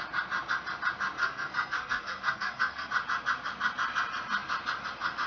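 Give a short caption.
HO-scale model train running along the layout track.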